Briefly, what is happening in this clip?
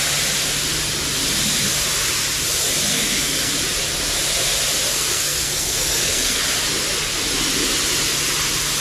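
Single-disc rotary floor machine running steadily as its pad scrubs shampoo foam into a wet wool rug: a steady hum over a constant wash of noise.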